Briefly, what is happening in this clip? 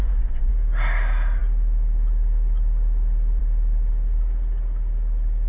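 Jeep Wrangler's 3.6-litre V6 idling steadily while the vehicle stands still, heard as a low rumble through the dashcam.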